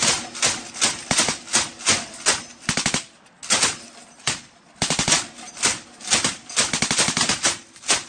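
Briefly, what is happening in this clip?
Machine-gun fire.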